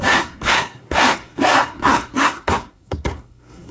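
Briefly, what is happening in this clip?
Metal-bladed pet hair remover scraped repeatedly across a fabric upholstered chair seat, raking up pet hair.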